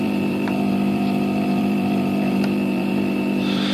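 Electric motor driving a shrouded propeller, running at a steady low speed with an even hum of many steady tones. It responds only slowly to the RC throttle.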